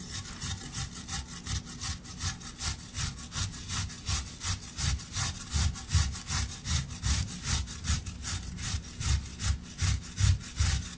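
Carrot being grated by hand on a stainless steel grater: a steady run of rasping strokes, about four a second.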